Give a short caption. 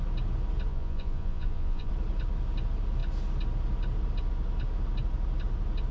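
Semi-truck diesel engine idling, a steady low rumble heard from inside the cab.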